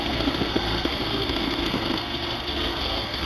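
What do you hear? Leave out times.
Air-cooled VW Type 1 1600 cc flat-four engine running on its first start after a repair. It runs steadily.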